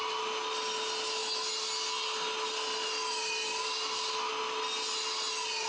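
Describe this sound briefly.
A dust extractor hums steadily through the hose.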